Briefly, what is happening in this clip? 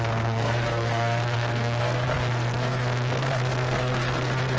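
Racing tunnel boat's outboard engine running steadily at high speed, heard from onboard, with a rush of wind and water noise on the microphone.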